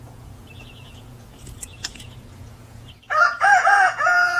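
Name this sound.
rooster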